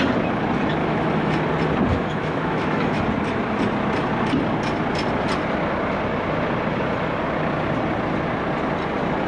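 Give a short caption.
A large diesel engine.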